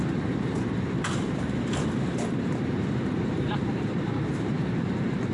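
Steady low rumble of rooftop HVAC equipment, with a few sharp metallic clicks and knocks from the sheet-metal duct access panel being handled. The loudest knock comes about a second in.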